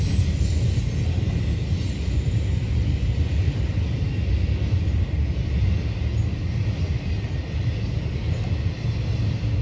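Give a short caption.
Intermodal freight train of double-stack container and trailer cars rolling past, its wheels on the rails making a steady low rumble.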